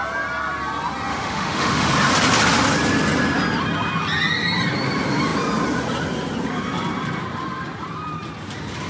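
Riders screaming on a Vekoma boomerang roller coaster, many wavering screams overlapping over the loud rush and rumble of the moving train, loudest from about one and a half seconds in.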